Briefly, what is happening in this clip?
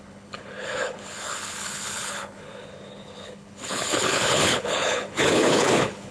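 Person blowing puffs of breath onto freshly applied super glue on a flashlight battery pack to dry it: four gusts of hiss.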